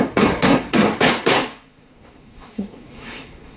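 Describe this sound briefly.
Hammer tapping on a wooden furniture drawer during assembly.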